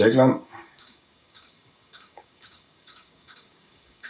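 Computer keyboard keys clicking in a steady run, about two presses a second, as a number is edited in a text field.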